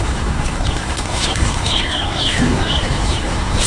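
A songbird calling: a run of short, quick down-slurred chirps through the middle. A sharp click comes just before the end.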